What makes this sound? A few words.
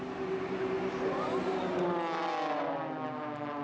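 propeller aircraft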